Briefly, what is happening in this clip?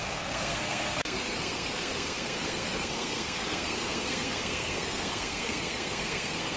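Steady rush of water from a waterfall.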